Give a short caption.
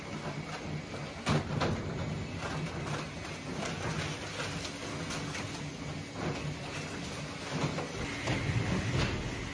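Heavy machinery of a refrigerator recycling line running, with a shredder crunching fridge panels: a loud, steady clatter and rattle full of knocks.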